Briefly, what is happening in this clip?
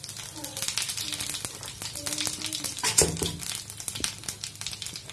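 Cumin seeds crackling and sizzling in hot oil in a kadhai, a dense continuous fine crackle.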